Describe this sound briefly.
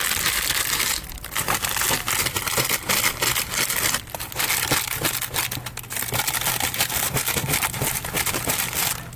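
Plastic bags of oyster mushroom baglogs crinkling and rustling while the substrate surfaces are scraped clean of blackened, dried parts; near-continuous, with a few short pauses.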